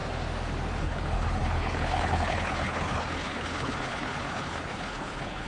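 Low engine rumble of a passing heavy motor vehicle, swelling about one and a half seconds in and then fading away, over a wash of wind and small waves on the rocks.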